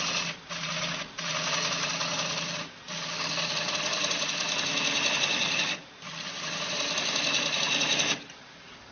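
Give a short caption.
Wood lathe spinning a pine log while a hollowing tool cuts inside it: a steady scraping hiss over the lathe's hum, with long shavings coming off.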